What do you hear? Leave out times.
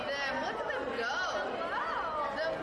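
Indistinct talking and chatter from several voices, with no other distinct sound.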